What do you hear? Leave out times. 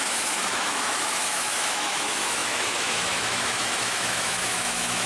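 Large trucks driving past on a rain-soaked road: engines running with a low hum and tyres hissing on the wet surface, under a steady rush of rain.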